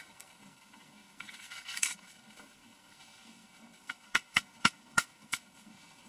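Stainless steel stovetop coffee percolator perking on a wood stove: a brief hiss about one and a half seconds in, then six sharp pops in quick succession, about three a second, over a steady low background.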